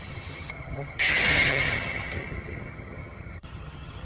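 A single sudden bang about a second in, fading out with a long echo as in a large hall.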